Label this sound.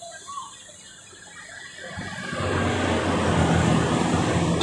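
road traffic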